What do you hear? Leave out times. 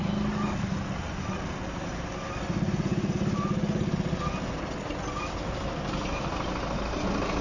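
Diesel farm tractor engine running close by as it tows a loaded trolley over a railway level crossing.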